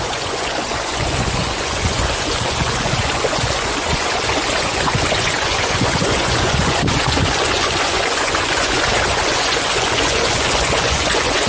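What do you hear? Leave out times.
Running water from a garden fountain, a steady splashing rush that grows gradually louder as it comes closer.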